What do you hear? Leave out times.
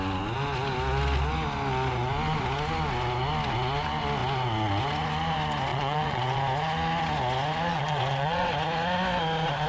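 Lawn mower engine running steadily while cutting grass, its pitch wavering slightly under load.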